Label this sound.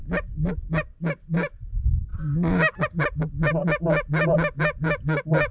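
goose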